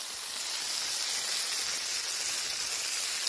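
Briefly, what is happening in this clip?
Barbecue-sauced pork butt steaks sizzling in fat and grease on a hot flat-top griddle: a steady, even hiss.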